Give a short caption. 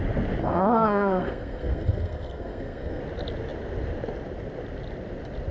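Sea washing against concrete tetrapods with wind noise, steady throughout.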